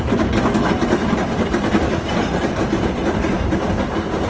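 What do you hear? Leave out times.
Roller coaster train climbing its chain lift hill: a steady, rapid clicking clatter of the lift chain and the anti-rollback ratchet.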